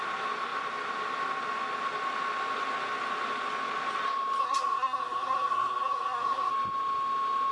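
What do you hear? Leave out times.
Lodge & Shipley Model X metal lathe running with a steady whine while it takes a light spring cut on a bolt's threads.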